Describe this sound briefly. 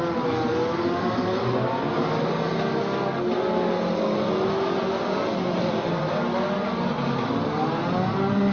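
A field of small compact figure-8 race cars racing together, several engines overlapping and revving up and down in pitch as the cars accelerate and lift around the track.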